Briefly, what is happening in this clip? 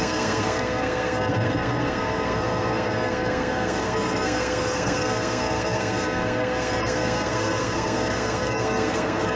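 Spray-booth exhaust fan running with a steady hum, while an airbrush hisses on and off in short bursts.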